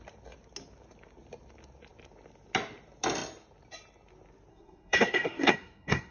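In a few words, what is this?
cooking pot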